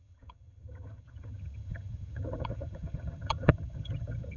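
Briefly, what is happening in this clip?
A band-powered speargun firing underwater.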